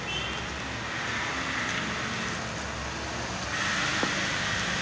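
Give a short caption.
Steady low rumble and hiss of background noise.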